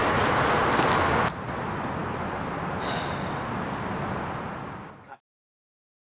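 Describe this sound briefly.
Night ambience of crickets chirping in a fast, steady trill over a low background noise.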